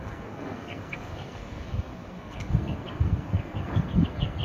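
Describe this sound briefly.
Small birds chirping in the background, many short, high chirps scattered throughout.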